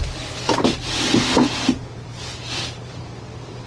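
A sheet of drywall being manoeuvred by hand into place, the board scraping and rubbing against the wall and floor in two stretches, with a few light knocks.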